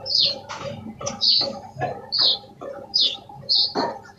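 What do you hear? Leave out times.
A small bird chirping over and over.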